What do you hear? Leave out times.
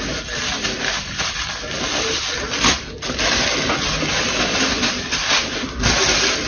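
Thin plastic cape crinkling and rustling continuously as it is twisted and tied around the head like a bonnet.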